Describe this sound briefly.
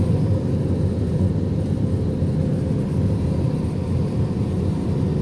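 Airbus A320-200 cabin noise in flight: the steady low roar of engines and airflow heard from inside the cabin, with a faint steady hum.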